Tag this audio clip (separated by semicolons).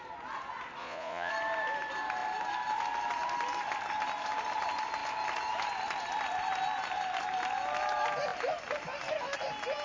strike; women; street